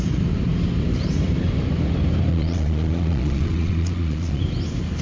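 Steady low outdoor rumble, with a short rising high chirp repeated about four times, like a bird calling.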